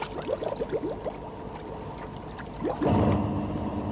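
Air bubbles in water gurgling in many short rising blips, thinning out after the first second or so. About three seconds in, a louder steady hum with several tones sets in suddenly and holds.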